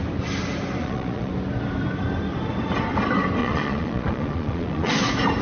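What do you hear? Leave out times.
Heavy barbell back squat with about 500 lb on the bar.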